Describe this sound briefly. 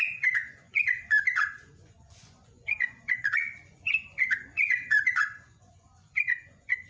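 Yellow-vented bulbul singing.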